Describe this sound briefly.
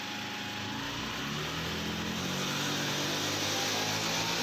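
Honda Scoopy's 110 cc single-cylinder scooter engine at full throttle on a dyno.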